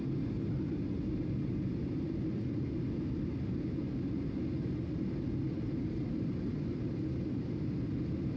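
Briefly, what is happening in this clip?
Steady cabin noise of a jet airliner descending on approach: an even, deep rumble of the engines and rushing air, heard from inside the cabin.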